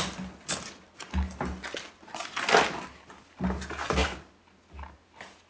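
Paper rustling as pages of a court bundle are turned and papers handled on a desk: a run of short rustles, some with a soft thud, coming in small clusters.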